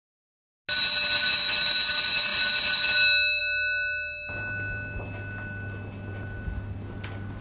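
Electric school bell ringing loudly for about two seconds, starting about a second in, then stopping and dying away over a couple of seconds, leaving a faint low hum.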